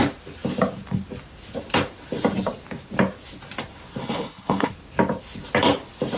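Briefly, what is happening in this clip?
A long, thin wooden rolling pin (oklava) rolling out thin yufka dough on an oilcloth-covered table.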